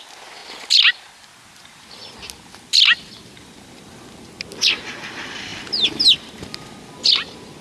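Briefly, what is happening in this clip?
A flock of Eurasian tree sparrows chirping: short, sharp, high chirps come irregularly, sometimes in quick clusters.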